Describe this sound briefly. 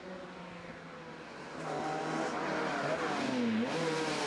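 Rally car engines revving hard on a special stage, pitch climbing and dropping as the drivers change gear and lift off, one car after another.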